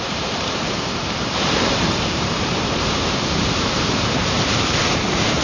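Ocean surf: a large wave breaking, the rush of water getting louder about one and a half seconds in and then holding steady, with wind on the microphone.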